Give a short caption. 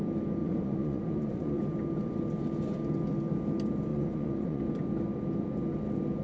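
Steady cabin drone of an Airbus A320 standing on the ground with its engines running at idle: an even hum with a few constant tones in it, neither rising nor falling.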